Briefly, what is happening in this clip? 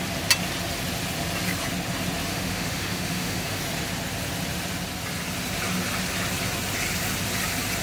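Steel spatula scraping and clicking against a large iron tawa as paneer in gravy is stirred, with the gravy sizzling on the hot pan. A steady low hum runs underneath.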